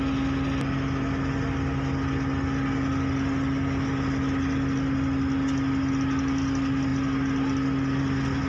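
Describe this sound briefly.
Ro-ro car ferry's diesel engines running with a steady low hum of constant pitch as the ship comes in to berth.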